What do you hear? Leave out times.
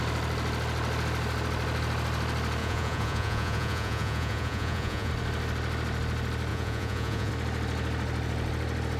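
Massey Ferguson 135 tractor engine running steadily while pulling a plough.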